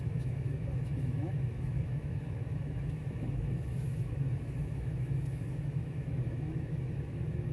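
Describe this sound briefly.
Car driving, engine and road noise heard from inside the cabin as a steady low rumble.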